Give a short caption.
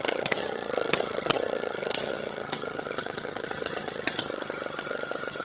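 Stihl 070 two-stroke chainsaw running at full throttle and cutting into the buttress of a large tree, its engine pitch wavering as the chain loads up in the wood.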